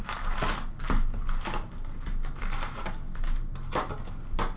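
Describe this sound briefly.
Plastic shrink-wrap and foil trading-card pack wrappers being torn open and crinkled.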